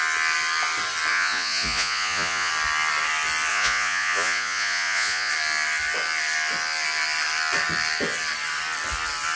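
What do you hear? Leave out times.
Electric hair clippers buzzing steadily as they cut short hair for a buzz cut, with a few soft knocks scattered through.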